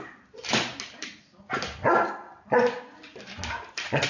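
A dog barking repeatedly in short, sharp barks, irregularly spaced, about one or two a second. It is play barking, a dog goading the other dog into play.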